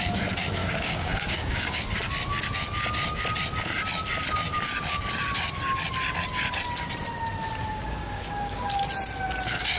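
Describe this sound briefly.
An emergency-vehicle siren slowly falls, rises and falls again in one long wail.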